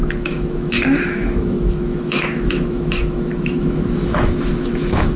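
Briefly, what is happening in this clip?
A baby chewing soft durian, with faint scattered mouth clicks and wet smacks, plus small taps of his fingers on the plastic high-chair tray.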